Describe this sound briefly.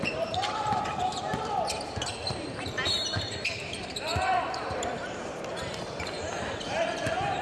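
Gym ambience: a basketball dribbled and bouncing on a hardwood court under indistinct crowd chatter, with echo from the large hall. A few short, high sneaker squeaks.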